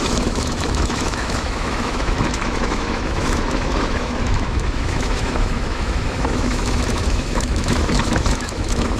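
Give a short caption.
Mountain bike descending a loose, sandy gravel trail: tyres crunching over gravel and the bike rattling in many short clicks over a steady low rushing rumble.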